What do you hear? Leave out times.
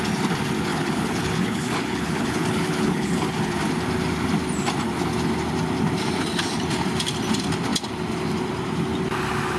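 Tractor running steadily under load while it pulls and drives a Massey Ferguson 185 large square baler through straw, with a steady hum from the machinery throughout.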